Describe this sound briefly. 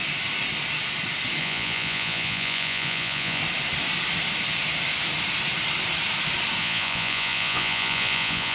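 Steam locomotive hissing steadily, with escaping steam.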